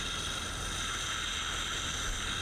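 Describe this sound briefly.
Fire engine running at the pump, with the steady hiss of water spraying from a hose line's nozzle.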